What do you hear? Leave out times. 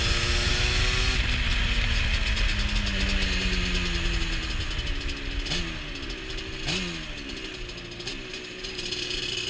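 Yamaha Banshee 350's twin-cylinder two-stroke engine through Pro Circuit pipes, ridden on the quad.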